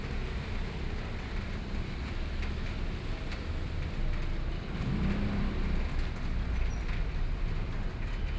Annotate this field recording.
Rainy streets, Sony PCM D50 + Soundman OKM II